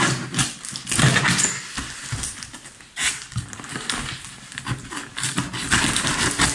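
Tape-wrapped cardboard box being handled and cut open with a knife: irregular scraping, rustling and crinkling of packing tape and cardboard in a string of short rough bursts.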